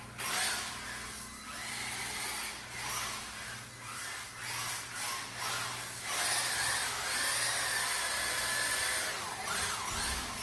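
Electric drive motor and gears of a WLtoys 10428-B2 1:10 4WD RC car whining, rising and falling in short bursts of throttle, then held steady for about three seconds past the middle, with the tyres skidding on a polished tile floor as it drifts.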